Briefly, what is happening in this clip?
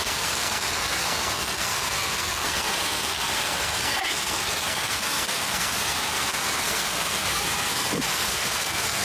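Small artificial waterfall splashing steadily into a rock pool.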